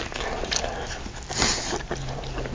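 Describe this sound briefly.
A person biting into a slice of homemade pan pizza and chewing it, faint, with many small crunches and clicks.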